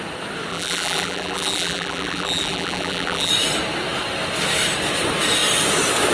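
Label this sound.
steam train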